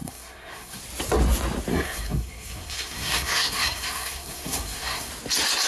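Rustling and shuffling in straw bedding with scattered knocks, a low thud about a second in and a cluster of sharp clicks near the end, as sheep and a person move about in a small wooden shed.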